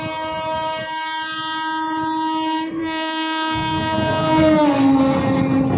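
Indian Railways locomotive's horn sounded in one long blast with a brief break partway through, its pitch dropping as the locomotive passes close by. From about three and a half seconds in, the express's wheels rumble and clatter over the rails as the coaches go past.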